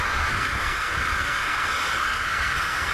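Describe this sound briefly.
Whitewater rushing and splashing around an inflatable raft running a rapid, with a low rumble of wind on the microphone.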